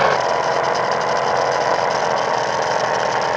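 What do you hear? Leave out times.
Four-stroke engine of a powered paraglider trike, droning steadily in flight.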